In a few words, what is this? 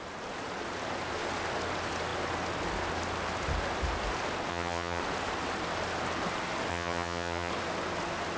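water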